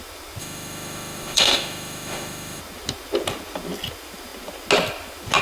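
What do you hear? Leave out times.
A long screwdriver clinking against the grip screw and the inside of an AR-15 pistol grip as it is worked down onto the screw. It makes scattered, irregular sharp metal clicks.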